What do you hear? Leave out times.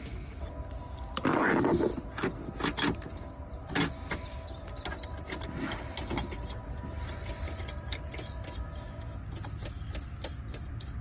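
Hand tools working on a car battery hold-down: scattered metallic clicks and clinks of a wrench on the 10 mm nuts and the bracket being handled.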